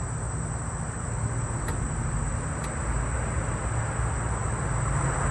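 Steady high-pitched insect buzz over a low outdoor rumble, with two faint clicks about one and a half and two and a half seconds in.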